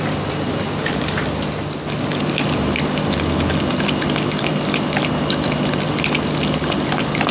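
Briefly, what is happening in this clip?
Cat lapping water at an electric pet drinking fountain.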